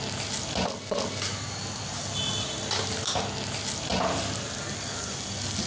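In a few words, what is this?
stirring ladle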